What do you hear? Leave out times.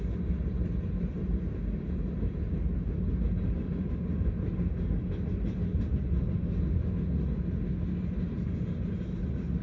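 Norfolk Southern freight train's tank cars rolling steadily past over a road crossing: a continuous rumble of steel wheels on the rails.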